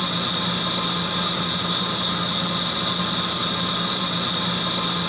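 Steady hiss with a faint whir and a few constant tones, unchanging throughout.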